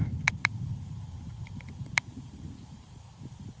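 Footsteps through dry grass with a low rumble of wind or handling on the phone microphone, fading as the walking slows, and a few sharp clicks about half a second and two seconds in.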